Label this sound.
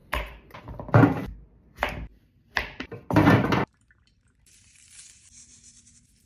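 frying meat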